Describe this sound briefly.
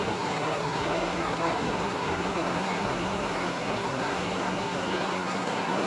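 1985 Jeep CJ7 engine on a Weber carburettor idling rough with a miss.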